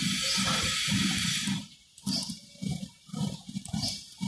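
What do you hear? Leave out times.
Laptop keyboard keys being tapped in quick, irregular succession as each key is tried to check that it works.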